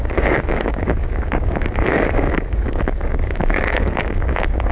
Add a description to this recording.
A strange recording made into the Loire river. A contact microphone is buried into the river sand. It's the astonishing sound of small animals digging into the ground.